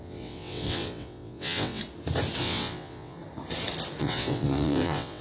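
Fabric and sewing pieces being handled: intermittent rustling with a few short, sharp clicks, the sharpest near the end.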